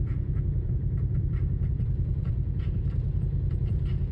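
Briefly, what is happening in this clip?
Off-road vehicle's engine running steadily at low revs, a deep even rumble with no revving. Light clicks and rattles are scattered over it.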